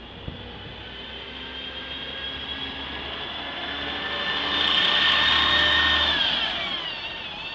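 WMATA Orion VII transit bus pulling away from a stop, its high-pitched whine getting louder as it accelerates past. It is loudest about five seconds in, then drops in pitch and fades as the bus drives off.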